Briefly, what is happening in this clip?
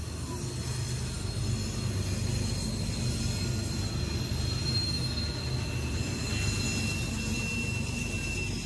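Freight train of double-stack container cars rolling past at close range: a steady heavy rumble of wheels on rail, with high, drawn-out wheel squeals that come and go.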